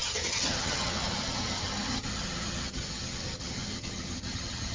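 Mercedes-Benz GL450's V8 engine starting: it cranks and catches with a loud burst under a second in, runs at a higher fast idle, then settles to a steady idle about two seconds in.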